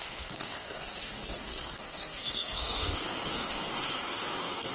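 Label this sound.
ski footsteps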